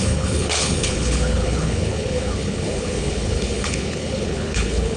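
Scattered light clicks and taps as a carbon fishing rod is handled, the loudest about half a second in and two more near the end.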